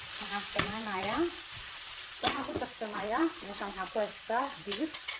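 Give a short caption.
Diced chicken and green beans sizzling in a stainless steel frying pan while a slotted spatula stirs them, with frequent clicks and scrapes of the utensil against the pan.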